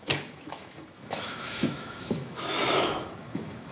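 Packing materials being handled: a few irregular sharp pops and clicks over light rustling.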